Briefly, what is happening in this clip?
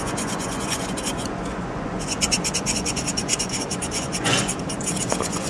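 Stiff paintbrush dry brushing across the scaled plastic carapace of a miniature: a scratchy rubbing of the bristles in runs of rapid back-and-forth strokes.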